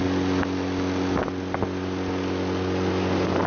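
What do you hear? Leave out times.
Outboard motor pushing a small open metal boat, running at a steady pitch.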